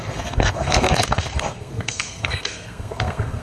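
Handling noise of a handheld camera being moved and set in place: a scattered run of clicks, knocks and light scrapes.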